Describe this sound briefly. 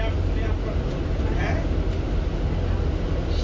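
Interior noise from the upper deck of a moving double-decker bus: a steady low engine rumble with road noise.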